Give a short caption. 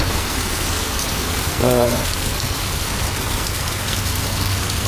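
Steady rain falling on grass and pavement in a thunderstorm.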